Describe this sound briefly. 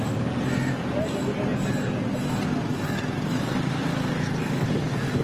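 A steady, loud, low mechanical drone that runs unbroken.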